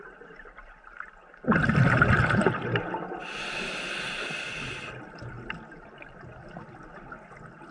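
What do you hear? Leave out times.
Scuba breathing heard underwater.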